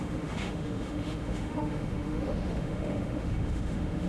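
Two English Cocker Spaniels play-fighting, making short dog sounds in several brief bursts, the strongest right at the start and again about half a second later, over a steady low background rumble.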